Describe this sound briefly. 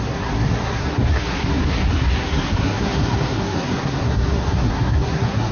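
A steady rushing noise with a heavy, uneven rumble at the low end.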